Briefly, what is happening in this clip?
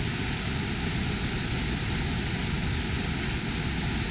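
Waterfall: water tumbling over rocks in a steady, unbroken rush.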